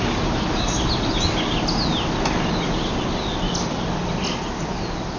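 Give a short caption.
Small birds chirping in short, scattered calls over a steady low background hum of outdoor ambience, the whole slowly fading out.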